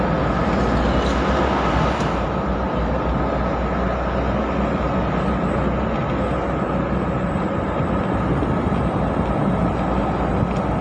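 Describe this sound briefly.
Steady engine and road noise of a moving vehicle cruising along a highway, with a low hum and a thin steady whine throughout.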